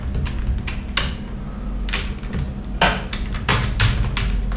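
Computer keyboard typing: irregular, faint keystrokes, sparse at first and quicker and louder from about two and a half seconds in.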